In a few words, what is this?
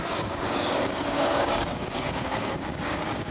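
kart engine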